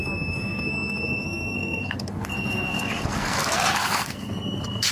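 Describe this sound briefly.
Small electric motors and plastic gearboxes of two chained toy remote-control cars whining and grinding as they strain against each other.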